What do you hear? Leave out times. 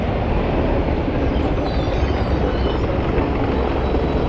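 Busy city street ambience: a steady low rumble of traffic and bustle.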